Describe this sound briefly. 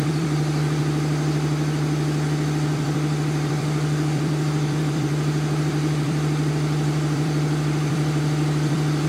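Diesel generator set in a passenger train's power car running at constant speed: a loud, unchanging low drone.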